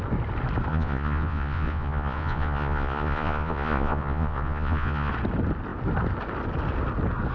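Wind buffeting the camera microphone as a mountain bike rolls down a wet gravel trail, with a steady run of small knocks and rattles from the tyres and bike over the stones.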